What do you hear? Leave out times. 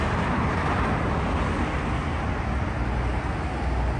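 Street traffic: cars passing on a city street over a steady low rumble.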